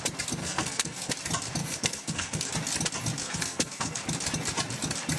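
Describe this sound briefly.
Antique water-cooled stationary gas engines with heavy flywheels running together, a rapid, even stream of exhaust pops and mechanical clatter.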